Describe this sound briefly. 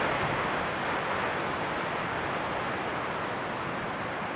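Wind buffeting the microphone over surf breaking on a shore.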